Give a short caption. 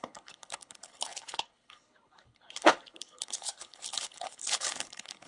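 Cardboard box of hockey cards being opened and its foil wrapper torn open and crinkled. A string of sharp clicks and rustles.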